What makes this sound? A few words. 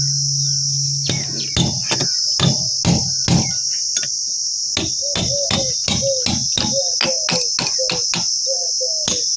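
pipe clamp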